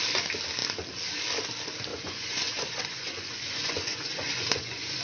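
Chicken pieces frying in hot oil in a steel pressure cooker: a steady sizzle, with small clicks and scrapes as a wooden spatula stirs them against the pot.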